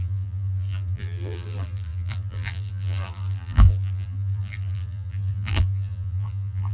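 Small clicks and knocks from the jigsaw's blade-release lever and metal shoe being worked by hand, the loudest a single sharp click about three and a half seconds in, over a low steady hum.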